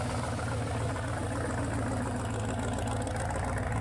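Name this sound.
car exhaust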